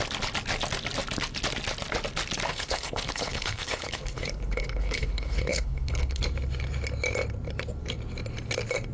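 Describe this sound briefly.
ASMR handling sounds.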